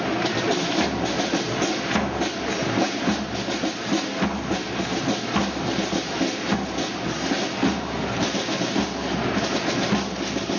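Marching band's snare drums and bass drum beating a marching cadence as the band passes, a dense rhythmic clatter of drum strokes.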